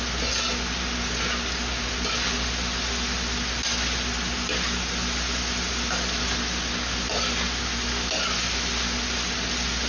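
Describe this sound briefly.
Metal spoon stirring diced pork offal and bell peppers in a sizzling metal frying pan, with a few sharp clinks of the spoon against the pan.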